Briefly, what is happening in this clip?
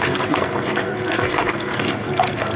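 A hand sloshing and splashing water around in a basin while it rummages for toy cars, with irregular small splashes and a few louder splashes and knocks.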